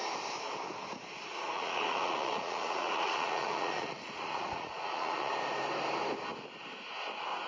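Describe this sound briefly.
Airliner engines at close range.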